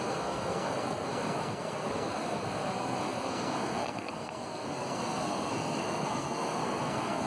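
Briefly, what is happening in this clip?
Fast mountain river rushing over rocks in white-water rapids, a loud, steady rush of water.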